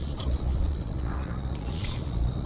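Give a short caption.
Hand floor pump inflating a 26x4-inch fat bike tyre.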